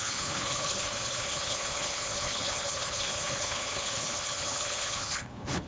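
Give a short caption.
Electric drill boring holes into the old wooden handle wedged in a sledgehammer head's eye, to drill the handle out.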